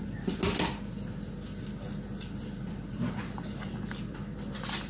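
Cooked corn kernels being rubbed off the cob by hand, with faint rustling and small ticks as the kernels drop into the container. Two sharp knocks come close together less than a second in, over a steady low hum.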